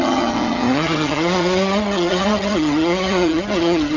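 Honda CR85 two-stroke dirt bike engine under way, its note steady for about a second, then revving up and rising and falling repeatedly as the throttle is worked.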